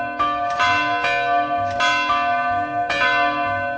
Rue de l'Église, Fontaine-Simon, France - Fontaine Simon- Église Notre Dame
Fontaine Simon (Eure et Loir)
Église Notre Dame
Tutti Mix
17 November 2019, 11:00